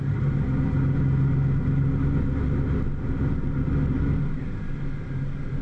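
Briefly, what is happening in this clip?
Vehicle engine running, heard through the hood.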